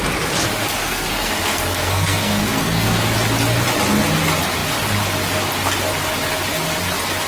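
Crab simmering and sizzling in tamarind sauce in a wok, a steady crackling hiss as the sauce reduces, with a few faint clicks as chopsticks turn the pieces.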